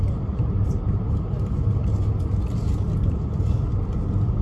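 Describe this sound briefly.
Running noise of a Tohoku Shinkansen Hayabusa train heard inside the passenger cabin: a steady low rumble.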